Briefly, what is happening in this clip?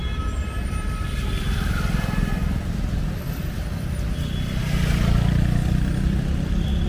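Busy city road traffic: engines running and tyres hissing on a wet road, with vehicle horns tooting a few times.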